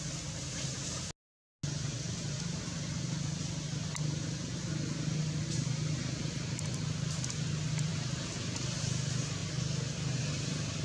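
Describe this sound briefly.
An engine running steadily off-screen, a low, even hum, with a few short sharp clicks on top.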